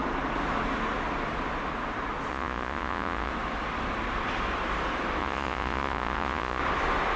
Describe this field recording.
waiting room ambience at Studenci station, later a train engine starts. (SD702 AT BP4025)